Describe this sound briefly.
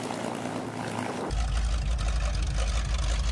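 North American T-6 Texan's nine-cylinder Pratt & Whitney R-1340 radial engine running steadily on the ground with its propeller turning, a deep, rapid pulsing.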